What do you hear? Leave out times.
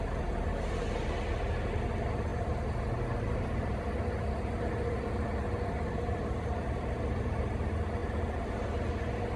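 Class 170 diesel multiple unit's underfloor diesel engine idling steadily.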